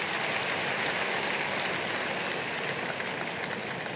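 Large audience applauding, a steady clatter of many hands that eases slightly toward the end.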